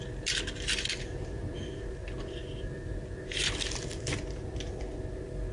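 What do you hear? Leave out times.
Hard plastic toys clicking and clattering as they are handled and shifted in a plastic basket, in about five short bursts of clicks with pauses between, over a faint steady hum.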